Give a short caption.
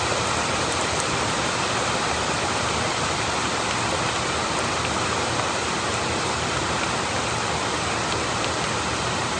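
Rain falling steadily, an even hiss, with a few faint ticks of drops.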